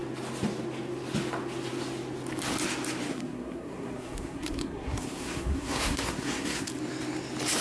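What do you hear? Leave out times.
A nylon backpack being handled, its fabric rustling in short bursts.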